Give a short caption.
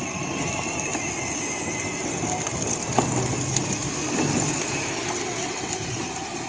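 Battery-powered ride-on toy car driving over rough concrete.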